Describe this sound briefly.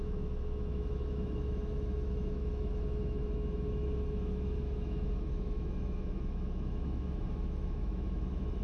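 Agusta AW119's single turboshaft engine running steadily at ground idle with the rotor turning, heard from inside the cockpit: a steady tone over a heavy low rumble.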